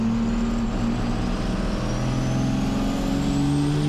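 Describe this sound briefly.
First-gen Cummins 5.9 L 12-valve inline-six turbo diesel heard from inside the cab, pulling under load.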